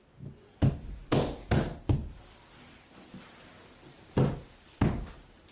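Six loud, sharp knocks: four in quick succession about half a second apart, then a pause and two more.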